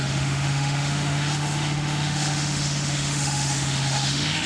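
Pickup truck engine running hard under heavy load while dragging a weight-transfer pulling sled: a steady, loud drone whose pitch sags slowly as the sled bears down, then starts to climb near the end.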